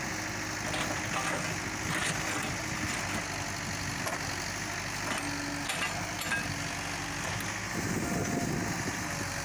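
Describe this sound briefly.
Case backhoe loader's diesel engine running steadily, its note shifting under hydraulic load as the backhoe arm and bucket push soil back into a trench. Short, scattered clatters of earth and stones come throughout.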